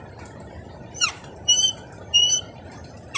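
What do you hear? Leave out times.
Caged blue-naped parrot and racket-tailed parrot calling: harsh screeches mixed with short whistled notes.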